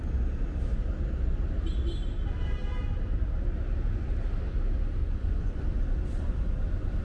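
Steady road traffic on a busy city street, with cars, a box van and double-decker buses passing and a heavy low rumble. A brief high whine sounds about two seconds in.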